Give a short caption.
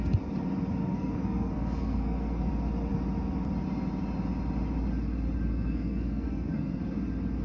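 Automatic car wash heard from inside the car: water spraying over the body and windows and the wash machinery running with a steady rumble and hum.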